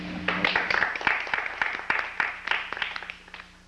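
Small audience applauding, starting about half a second in and dying away near the end.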